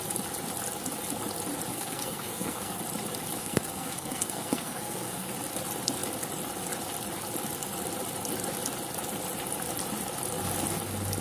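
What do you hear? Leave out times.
Steady rain falling: an even hiss full of small drop ticks.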